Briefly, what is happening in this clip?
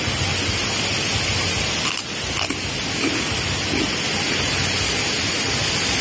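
Steady rushing of a flowing river.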